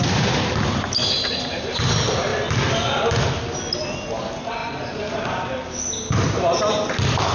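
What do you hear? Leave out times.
Indistinct voices of players and onlookers in an indoor sports hall, with a basketball bouncing now and then on the hardwood court.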